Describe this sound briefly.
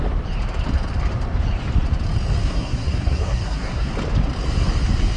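Wind buffeting the microphone on a small boat out on choppy open water, a steady low rumble that rises and falls constantly.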